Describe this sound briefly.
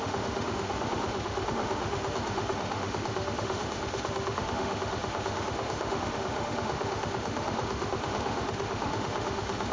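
Zetor 25 K tractor's two-cylinder diesel engine running steadily with an even beat.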